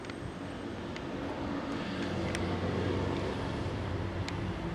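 A motor vehicle engine running steadily with a low hum, growing louder from about two seconds in, with a few faint clicks.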